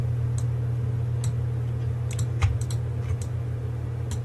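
Scattered clicks of a computer mouse and keyboard, about nine in all, several close together in the middle, over a steady low electrical hum.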